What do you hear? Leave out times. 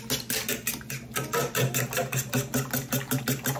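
A utensil clinking against a mixing bowl.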